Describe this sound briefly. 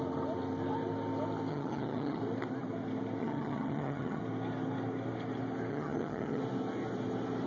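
Snowmobile engine running at steady high revs as the sled skims across open water.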